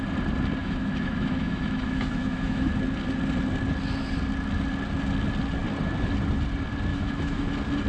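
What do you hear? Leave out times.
Wind rumbling steadily on the microphone of a bicycle coasting fast downhill.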